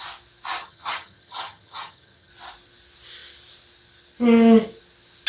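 Paintbrush dabbing short strokes of acrylic paint onto a stretched canvas: about six soft brushing swishes, roughly two a second, then a brief voiced sound from the painter near the end.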